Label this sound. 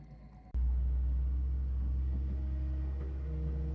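excavator engine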